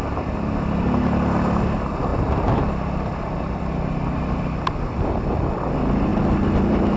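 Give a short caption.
Keeway Benda V-Cruise (BD300) V-twin motorcycle engine and exhaust running hard.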